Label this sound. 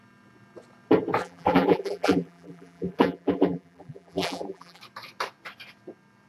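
cleaning noises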